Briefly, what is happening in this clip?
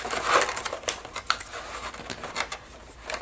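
Clear moulded plastic packaging tray crackling and clicking in irregular bursts as over-ear headphones are pried out of it by hand.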